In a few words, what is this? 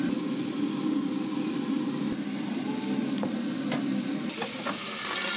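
coffee roaster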